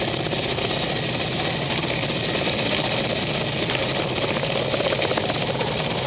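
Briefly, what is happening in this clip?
Mil Mi-8 twin-turbine helicopter taking off and flying low past, a rapid beat from the main rotor over the steady high whine of the turbines.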